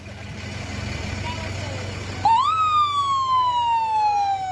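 A fire engine's engine running and growing louder as it approaches. About halfway through, its siren rises sharply, then winds down in one long falling wail.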